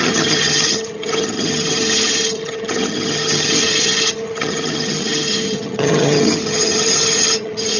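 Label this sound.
wood lathe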